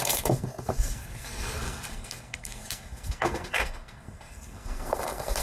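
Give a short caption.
A trading-card blaster box being unwrapped and opened by hand: plastic wrap and foil packs being torn and crinkled, in a string of sharp tears and rustles.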